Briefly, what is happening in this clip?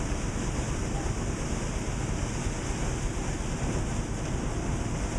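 Belt-driven cotton gin running: a steady, loud, even roar from its gin stands, cleaner drum, flat belts and pulleys.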